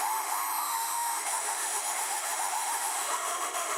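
Electric drill running under load as a toothed hole-saw bit bores into a pine board. The motor's pitch wavers for about the first second as the bit bites in, then holds steady until it stops right at the end.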